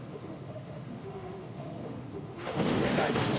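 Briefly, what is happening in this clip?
A man's voice on the race radio channel.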